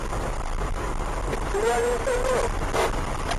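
A 4x4 driving along a rough unsurfaced lane: a loud, steady low rumble of engine and tyres, with a couple of knocks around two and a half seconds in. A voice speaks briefly in the middle.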